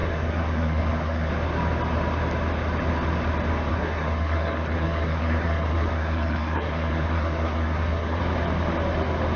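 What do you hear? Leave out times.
Gasoline engine of a Bantam truck crane idling steadily with a low, even rumble.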